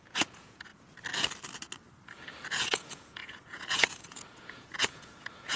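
Flint and steel (tulukset) being struck over and over: about six short, sharp scraping strikes, roughly one a second, each throwing sparks into tinder to start a fire.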